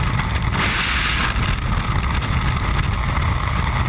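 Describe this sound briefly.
Freefall wind rushing over a skydiver's body-mounted camera: a loud, steady, rumbling roar.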